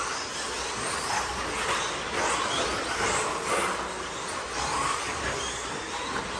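A pack of 1/10-scale electric RC stadium trucks with 13.5-turn brushless motors racing on a carpet track, the motors whining up and down in pitch as they accelerate and brake.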